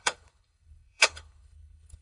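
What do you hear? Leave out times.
Irregular metallic clicks and clinks of bolts and hand tools against the steel suspension parts, as strut lower-mount bolts are fitted into a truck's lower control arm.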